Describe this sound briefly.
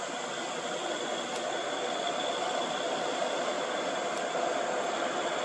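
Diesel engine of a Hino 500 container truck running under load, a steady drone that grows a little louder through the stretch.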